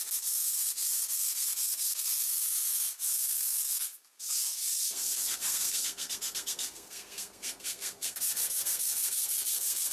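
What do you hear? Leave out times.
Hand sanding of wood with a sanding block.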